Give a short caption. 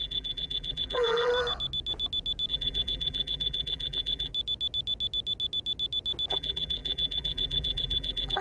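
Alarm clock beeping rapidly and steadily at a high pitch.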